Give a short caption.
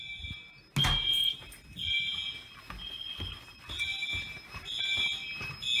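Fire alarm system sounding in alarm.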